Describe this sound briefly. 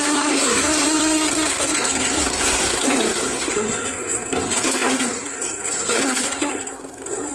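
Case JX70T diesel tractor pulling a loaded trailer.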